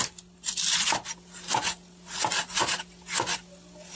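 Kitchen knife slicing a sweet onion on a wooden cutting board: about six strokes, each a short swish through the onion ending in a sharp knock of the blade on the board.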